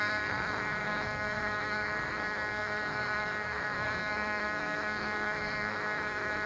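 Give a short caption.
Bixler model plane's electric pusher motor and propeller heard from the onboard camera: a steady buzzing whine that holds one pitch throughout.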